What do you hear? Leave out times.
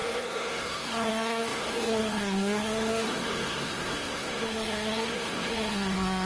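Two-stroke chainsaw at full throttle cutting through a wooden bridge pile, its engine dipping briefly a few times as it loads up in the wood.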